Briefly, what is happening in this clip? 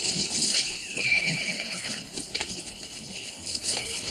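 Horses standing about.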